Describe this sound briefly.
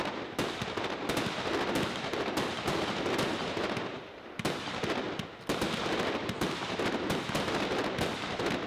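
A firework battery firing a rapid, dense string of shots and bursts, broken by a few short pauses.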